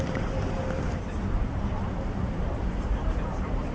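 Steady city street noise, mostly a low rumble, with faint voices of passers-by.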